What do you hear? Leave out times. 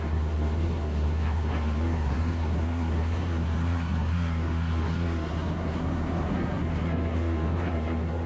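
Scania R580 truck's V8 diesel engine running steadily, a deep, even drone with no change in speed.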